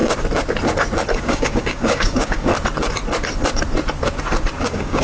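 Close-miked chewing of a crunchy, broth-soaked bamboo shoot from oden: a rapid run of crisp crunches, about five or six a second.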